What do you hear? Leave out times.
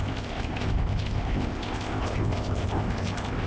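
Steady rainfall.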